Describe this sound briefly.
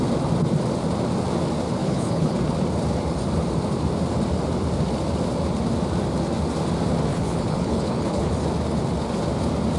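Heavy supercell thunderstorm rain making a steady low roar.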